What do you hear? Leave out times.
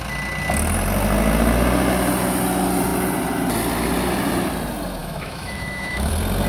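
Mahindra backhoe loader's diesel engine running and revving up repeatedly under load as it drives and pushes soil with its front bucket. A high reversing alarm beeps at times.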